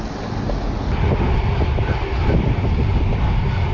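Wind buffeting the microphone of a camera riding on a moving bicycle, a dense rumble that grows louder about half a second in.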